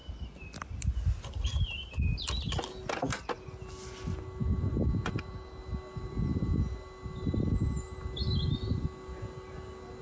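Several sharp mechanical clicks about two to three seconds in, then a faint steady electrical hum as the BMW S1000RR's ignition comes on and its dashboard powers up, with the engine not running. Birds chirp in the background, and soft low rumbles come and go.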